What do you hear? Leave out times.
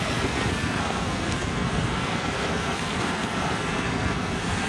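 Steady wind on the microphone over water noise from a moving boat, with a faint steady low hum from the boat's motor.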